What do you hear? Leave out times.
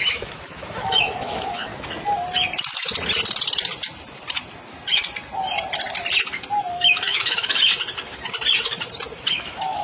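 Budgerigars chirping and twittering in many short, overlapping calls.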